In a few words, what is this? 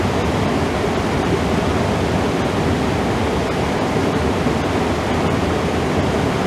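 stream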